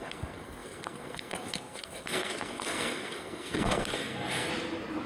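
Scattered sharp clicks and light knocks from walking and handling, then, about four seconds in, a dull thump and a short rustle as a door with long metal bar handles is reached and opened.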